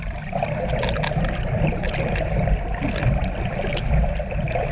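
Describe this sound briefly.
Pool water churned and splashed by a swimmer doing front crawl.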